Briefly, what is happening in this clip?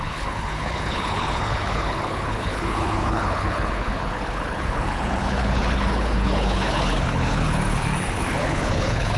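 City street traffic.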